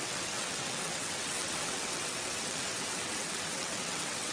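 Large waterfall's falling water: a loud, steady rush of noise with no break.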